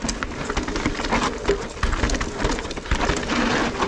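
Mountain bike ridden over rough ground, heard from the rider's action camera: tyre noise with a stream of knocks and rattles from the bike, and wind rumbling on the microphone.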